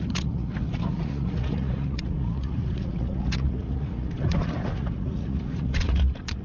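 Boat engine idling with a steady low hum, with scattered light clicks and a heavy thump about five and a half seconds in.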